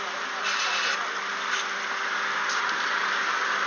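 Steady outdoor background noise with a faint low hum, and a short high hiss about a second in.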